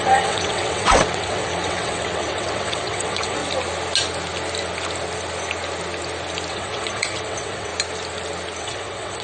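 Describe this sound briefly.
Metal spoon stirring sauce-coated chopped vegetables and chicken in a glass bowl, with several sharp clinks of the spoon against the glass.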